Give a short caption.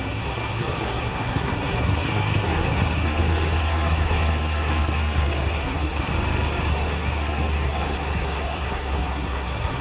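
Moto Guzzi V85TT's air-cooled V-twin engine running as the motorcycle is ridden along a winding road.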